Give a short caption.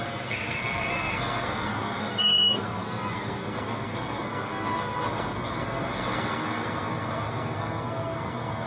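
Steady rushing hum of One World Trade Center's high-speed elevator cab climbing.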